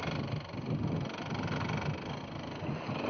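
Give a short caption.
Steady running noise of a fishing boat at sea: engine hum mixed with wind buffeting the microphone.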